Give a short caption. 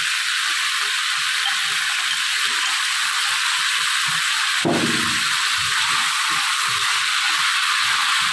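Food sizzling steadily in hot fat in a frying pan.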